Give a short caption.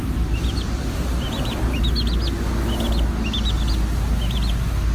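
Young chicks peeping: short, high chirps scattered throughout, some in quick runs of three or four, over a steady low rumble.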